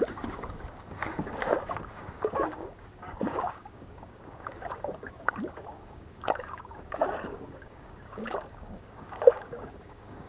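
Water lapping and slapping against the hull of a small motorboat, in irregular short splashes, with a louder one about nine and a half seconds in.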